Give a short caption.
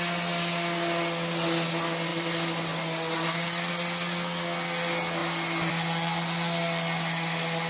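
Electric random orbital sander running steadily against a treated pine 2x4, smoothing the rough sawn face: an even motor hum over the hiss of the pad on the wood.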